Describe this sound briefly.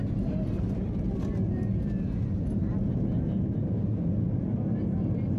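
Airliner cabin noise through landing.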